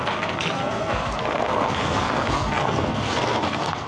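Steady road and running noise of a moving car, an even rushing hiss with a few faint clicks, swelling slightly in the middle.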